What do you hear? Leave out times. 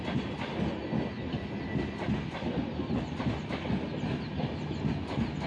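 Indian Railways passenger coaches rolling past as the express pulls out of the station, their wheels clicking over the rail joints in a steady, repeating clickety-clack over a continuous rumble.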